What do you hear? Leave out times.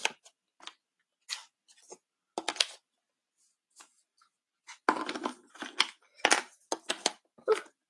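Wooden puzzle pieces knocking, clicking and sliding against a wooden puzzle board as they are fitted into place, in scattered bursts of light clatter.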